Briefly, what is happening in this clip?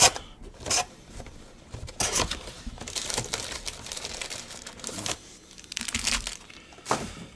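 Plastic wrapping and foil card packs crinkling and tearing in short, irregular bursts as a sealed hobby box of trading cards is opened and its packs are taken out.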